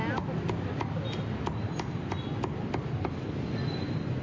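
Knife chopping crispy-skinned roast pork on a thick round wooden chopping block: sharp, even chops at about three a second, which stop a little over three seconds in.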